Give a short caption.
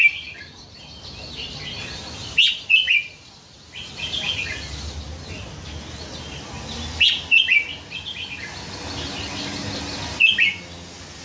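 Red-whiskered bulbul singing.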